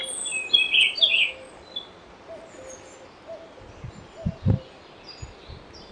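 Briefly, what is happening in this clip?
Forest ambience: several songbirds chirping and singing in short, scattered phrases, with a fainter lower call repeating in the background and occasional low thuds.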